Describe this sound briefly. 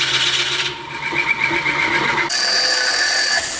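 Powermatic wood lathe spinning a barn-beam blank while a 1 3/8-inch Forstner bit bores slowly into the super hard, dry wood, a scraping rasp over the lathe's steady whine.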